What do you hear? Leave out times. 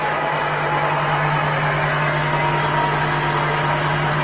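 Turret mill's face mill cutting across the face of a cast iron A-series cylinder head, skimming the gasket face: a steady machining noise of spindle and cutter.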